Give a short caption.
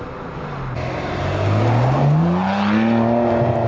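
Tuned cars' engines and exhausts accelerating away.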